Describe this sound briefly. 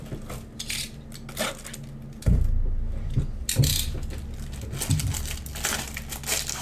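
Gloved hands handling trading-card packaging: plastic and wrapper crinkling and tearing in short, irregular crackles.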